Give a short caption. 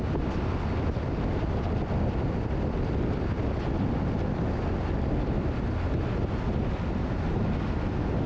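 Wind buffeting the microphone over the steady low rumble of a truck driving along the highway.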